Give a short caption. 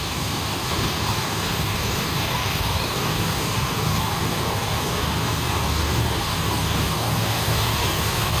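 1997 Ford Econoline 150 van engine idling steadily, heard up close in the open engine bay. It runs pretty smooth.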